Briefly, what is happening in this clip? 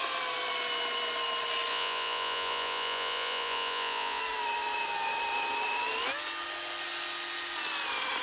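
Cordless battery-powered electric chainsaw cutting through a log: a steady motor whine whose pitch sags and wavers as the chain bites into the wood, and rises back a few times as the load eases.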